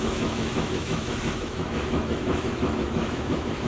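Steady low background rumble of room noise, with no distinct clicks or knocks; the sausage slices being set down make no clear sound.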